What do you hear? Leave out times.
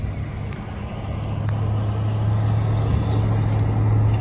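Delivery van driving on city streets, heard from inside the cab.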